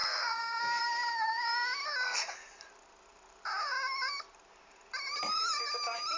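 Toy poodle whining and crying, played back from a video through laptop speakers. A long high cry rises in pitch and holds for about three seconds, followed by two shorter cries.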